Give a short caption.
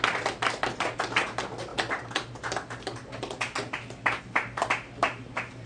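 Audience applauding.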